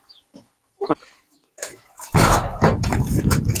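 Horse backing off a horse trailer's ramp: after two quiet seconds, a run of hoof knocks and scuffing noise on the ramp and gravel begins.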